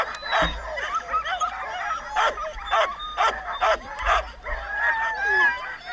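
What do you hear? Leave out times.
A team of harnessed sled dogs barking in a rapid string.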